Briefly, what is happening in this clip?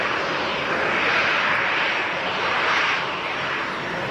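The CFM56-7B turbofan engines of a Boeing 737-800 at low taxi thrust.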